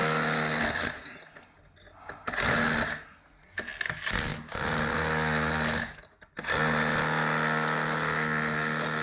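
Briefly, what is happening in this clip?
DeWalt XR cordless SDS rotary hammer in chisel mode, its wide flat chisel bit hammering out brick to make room for a socket back box.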